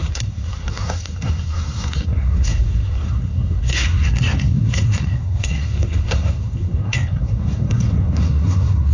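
Weeds and dry grass being pulled up and handled by gloved hands: scattered crisp snaps, crunches and rustles, over a steady low rumble.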